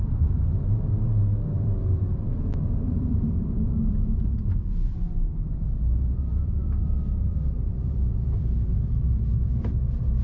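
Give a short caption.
Cabin sound of a VW T5 Transporter's 1.9 TDI four-cylinder turbodiesel with heavy road rumble while the van slows from about 100 to 40 km/h. The engine note falls and rises several times as it slows.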